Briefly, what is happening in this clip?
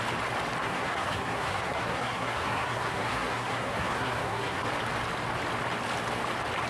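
River water flowing: a steady, even rush with no breaks, over a faint low steady hum.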